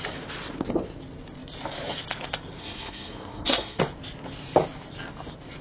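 Sheets of 12x12 scrapbook paper being slid over one another and shifted on a cutting mat by hand: faint rustling with a few short, crisper swishes.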